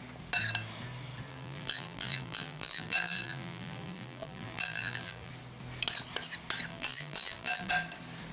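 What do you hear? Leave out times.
Metal spoon clinking and scraping against glassware while thick marinade is scooped from a glass bowl and spread over a fish in a glass baking dish.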